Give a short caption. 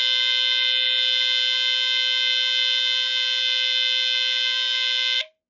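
Square-D Earli-Gard EGD-1C smoke detector's Edwards squealer horn sounding its alarm in response to canned test smoke: a steady, loud, high modulated DC squealer tone.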